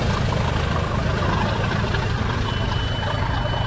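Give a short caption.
Class 20 diesel locomotives, English Electric engines, running through the station.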